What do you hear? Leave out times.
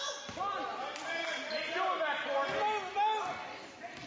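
A basketball dribbling on a hardwood gym floor amid voices of players and spectators calling out, echoing in a large gym.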